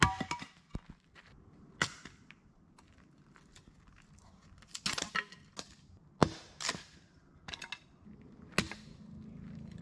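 About seven sharp knocks and clacks at uneven intervals, the first the loudest. A low steady hum comes in near the end.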